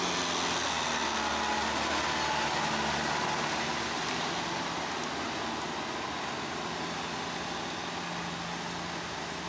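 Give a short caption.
Diesel tractor engines running in a wet rice paddy.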